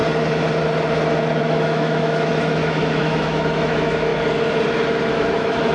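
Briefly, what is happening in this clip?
MTH O gauge model diesel locomotives running with a freight train: a steady, continuous rumble of the locos' sampled diesel engine sound, mixed with the hum of their motors and wheels rolling on the three-rail track.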